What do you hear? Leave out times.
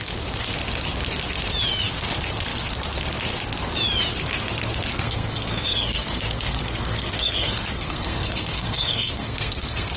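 Rain falling and dripping, a steady crackle of many small drops.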